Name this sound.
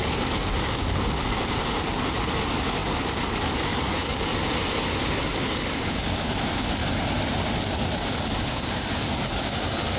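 waterfall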